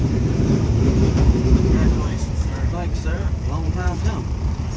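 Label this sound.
race car engine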